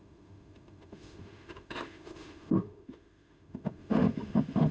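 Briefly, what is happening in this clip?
Hand knife paring the edge of a leather insole on a shoe last to feather it.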